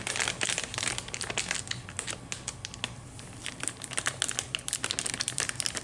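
Cat clawing at a corrugated cardboard scratcher: a rapid, uneven run of dry scratches.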